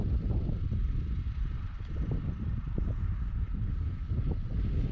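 Wind buffeting the microphone: a steady low rumble with a few light knocks.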